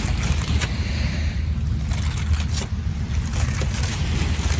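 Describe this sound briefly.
Crumpled aluminium foil being pulled open by hand, crinkling in many short crackles, over a steady low rumble.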